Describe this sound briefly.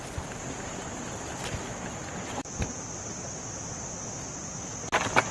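Insects keep up a steady high-pitched drone.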